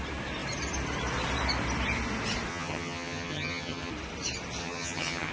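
Birds chirping now and then over a steady low rumble.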